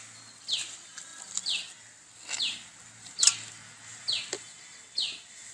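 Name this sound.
fish scaling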